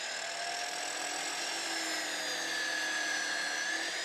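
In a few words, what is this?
mitre saw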